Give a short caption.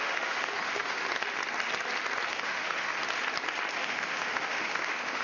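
Crowd applause, steady and sustained, from a large audience and choir clapping.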